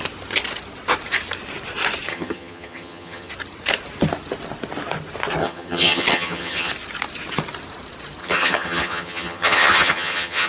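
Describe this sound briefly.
Paper banknotes rustling while being handled and slid into a clear plastic zipper pouch in a ring binder, with crinkling of the plastic and small clicks, in short clusters.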